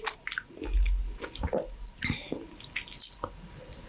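Close-up wet squishing and slurping of a ripe, juicy mango being bitten, sucked and chewed, with irregular mouth smacks and clicks. A brief low bump comes about a second in.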